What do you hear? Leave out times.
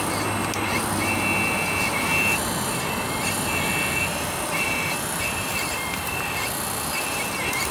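Radio-controlled model excavator running as its arm and grapple move.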